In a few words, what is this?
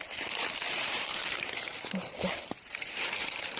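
dry leaves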